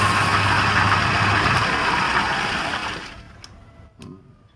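Wood lathe running with a steady low hum while a wad of fibre is pressed against the spinning wooden bottle, making a loud rushing friction hiss as it burnishes the surface. The sound cuts off about three seconds in, leaving quiet with a couple of faint clicks.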